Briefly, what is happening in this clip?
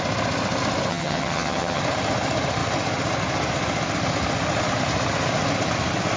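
Small tractor engine and the tractor-drawn pick-up straw baler running together without a break as they work through the stubble.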